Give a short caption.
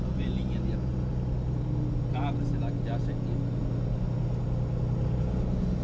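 Truck engine running steadily with road noise, heard from inside the cab while driving at a constant pace.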